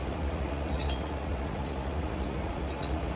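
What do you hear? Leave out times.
Steady, loud engine-room machinery drone with a deep hum, and the sharp metallic clinks of a steel ring spanner on the rocker-arm nuts of a diesel generator cylinder head.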